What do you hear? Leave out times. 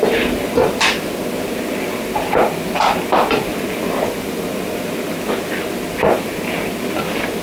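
Wooden spatula stirring a chunky stew in a nonstick frying pan: irregular knocks and scrapes against the pan.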